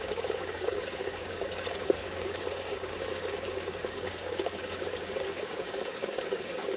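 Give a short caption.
Creek water rushing steadily.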